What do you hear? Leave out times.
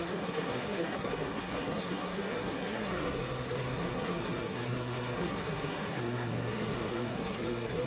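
Honda Prelude race car's engine heard from inside the cabin, running steadily at an even, moderate pitch with a constant hiss of road and wind noise: the car is cruising at reduced pace behind the safety car.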